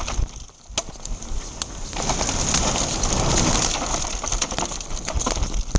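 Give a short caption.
Mountain bike descending a rough dirt trail at speed: a steady clatter and rattle of the bike over roots and stones, with tyres on dirt and frequent sharp knocks from hits on bumps.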